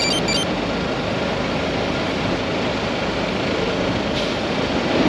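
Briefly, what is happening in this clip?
City road traffic going by.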